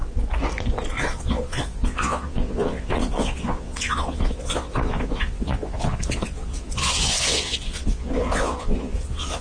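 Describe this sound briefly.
Biting into and chewing Portuguese egg tarts (nata), the flaky pastry shell crunching and crackling in many small clicks.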